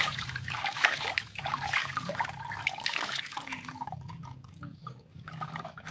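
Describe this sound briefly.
Water pouring and splashing over plastic toy dump trucks loaded with sand and gravel, filling a truck bed, in bursts with short lulls.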